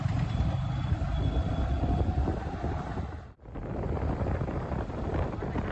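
Yamaha R15 V3 single-cylinder motorcycle engine running under way, with wind buffeting the microphone. The sound drops out briefly about halfway through, then wind noise and engine carry on.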